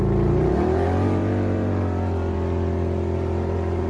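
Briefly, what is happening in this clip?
CFMOTO ZForce side-by-side engine accelerating.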